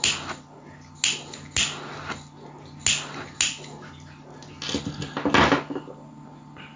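Mini butane torch's push-button igniter clicking about five times, roughly a second apart, each a sharp snap with a short fading tail, as it is used to heat a glued rod guide loose. Near the end there is a quick clatter of knocks as the torch is put down on the table.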